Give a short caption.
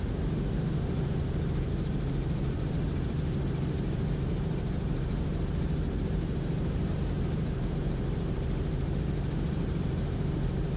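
Helicopter in cruising flight: steady engine and rotor noise with a constant low hum, unchanging throughout.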